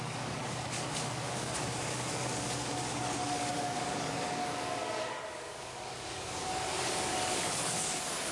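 Diesel freight locomotives passing close by, their engines running loud and steady over the rumble of the train. The sound dips briefly about five seconds in, then builds again.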